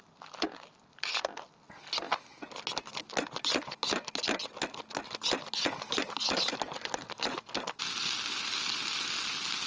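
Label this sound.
potato mashing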